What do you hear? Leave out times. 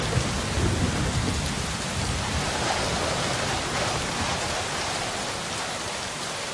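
Steady rain.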